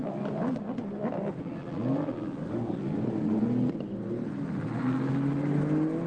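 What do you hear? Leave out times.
Engines of several racing runabout personal watercraft (sit-down jet skis) running at high speed, several pitches overlapping and gliding up and down as the craft pass.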